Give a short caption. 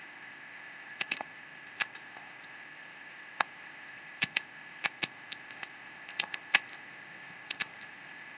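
Computer mouse clicking at an irregular pace, single clicks and quick pairs, over a steady hiss and faint hum.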